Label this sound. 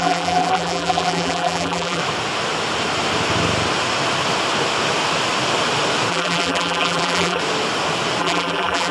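train horn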